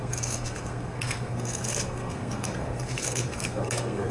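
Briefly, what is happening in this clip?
Poker chips clicking as players handle their stacks: many irregular sharp clicks over a steady low hum, with faint murmuring voices.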